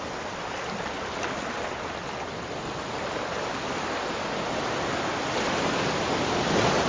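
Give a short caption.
Surf breaking on a rocky shore.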